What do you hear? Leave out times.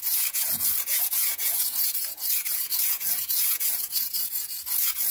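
Steel knife blade stroked quickly back and forth on a whetstone, a steady run of scraping strokes to sharpen its edge.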